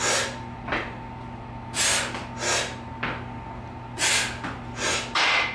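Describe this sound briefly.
A lifter's forceful breathing during barbell forward lunges.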